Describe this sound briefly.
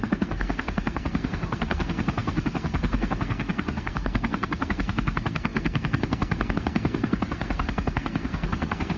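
Rotor noise from a rotorcraft.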